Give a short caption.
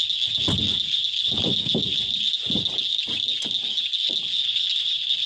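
A steady, high-pitched, pulsing chorus of calling insects. Over it, scattered wooden knocks and rustles from handling a canoe tied at a wooden dock, mostly in the first two-thirds.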